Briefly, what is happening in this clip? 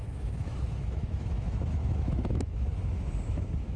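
Steady low rumble of road and wind noise from a car moving at highway speed, heard from inside the car.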